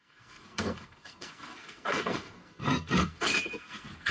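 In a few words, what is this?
power saw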